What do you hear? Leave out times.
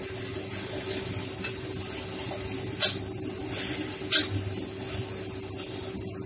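Shredded cabbage and carrot sizzling in a large frying pan over a gas burner, with a metal spatula clicking and scraping against the pan as the vegetables are stir-fried.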